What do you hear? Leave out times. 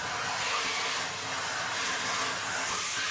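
Vacuum cleaner running steadily, its corrugated hose used to suck out the valve holes of a pipe organ's pedal chest.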